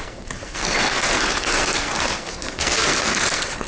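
Plastic bags of potting soil and manure rustling and crinkling as they are handled, loudest about three seconds in.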